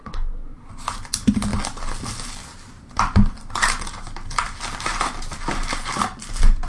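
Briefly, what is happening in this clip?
2021-22 Upper Deck SP Authentic Hockey box and card packs being torn open: several bursts of tearing and crinkling wrapper, with light knocks and clicks as packs and cards are handled.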